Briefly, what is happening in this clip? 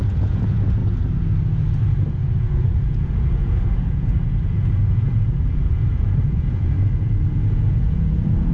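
Mazda MX-5's four-cylinder engine driven hard, its pitch climbing and falling several times as it accelerates and eases off, under heavy wind and road noise inside the cabin.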